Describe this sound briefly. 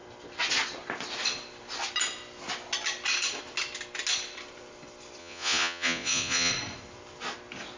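Steel tools and ball joint press parts clanking and knocking against each other.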